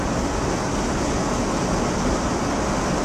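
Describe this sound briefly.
Volkswagen T4 camper van driving at road speed: a steady mix of engine and tyre noise heard from inside the cab.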